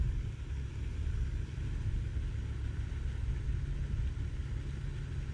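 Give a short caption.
Wind buffeting the microphone outdoors.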